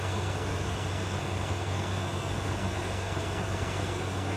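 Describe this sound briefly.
An engine idling steadily with an even low hum and a faint high whine.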